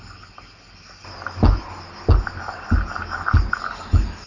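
Five evenly spaced low thumps, about one every 0.6 seconds, starting about one and a half seconds in, over faint high chirping.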